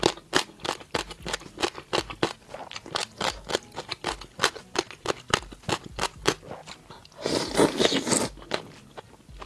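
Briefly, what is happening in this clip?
Close-miked chewing of crunchy gongcai and tripe, a fast run of crisp crunches.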